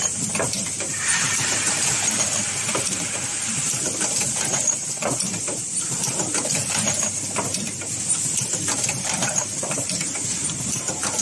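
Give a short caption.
Automatic capacitor production machinery running: a vibratory bowl feeder and a lead-welding and tape-wrapping machine, giving a steady high hiss under a quick, irregular clatter of small metal clicks.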